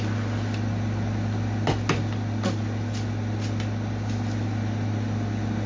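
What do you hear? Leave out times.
Corded electric pet clippers running with a steady, even buzz while trimming a small dog's head and face.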